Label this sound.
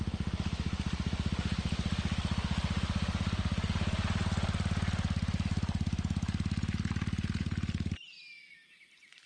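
motorcycle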